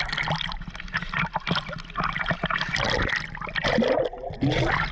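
Water sloshing, gurgling and splashing against an action camera's microphone as it dips below the sea surface, with bubbles rushing past in irregular clicks and gurgles. A muffled wavering sound rises and falls about four seconds in.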